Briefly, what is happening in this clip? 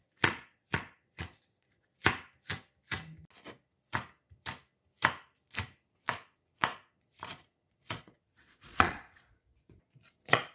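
Chef's knife chopping an onion on a wooden cutting board.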